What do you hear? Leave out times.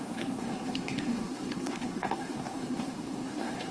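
An Old English Sheepdog crunching and chewing a cookie.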